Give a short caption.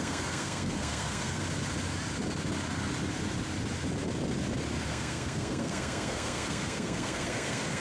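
Ocean surf washing onto the shore, with wind buffeting the microphone in a steady low rumble.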